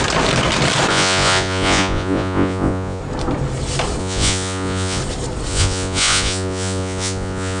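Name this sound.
flour bag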